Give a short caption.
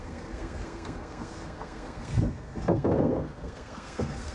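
River water rushing past an aluminum drift boat as it is rowed through fast water, with wind buffeting the microphone.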